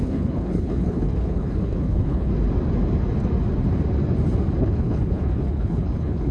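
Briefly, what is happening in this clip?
Automatic tunnel car wash machinery heard from inside the car's cabin: a steady, loud, deep rumbling roar.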